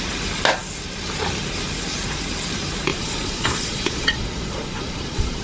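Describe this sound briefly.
An egg frying in a lidded pan, a steady sizzle.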